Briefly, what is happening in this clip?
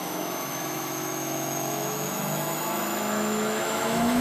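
1972 Chevrolet Nova race car's engine running on a chassis dynamometer: it runs steadily while a high whine climbs slowly in pitch.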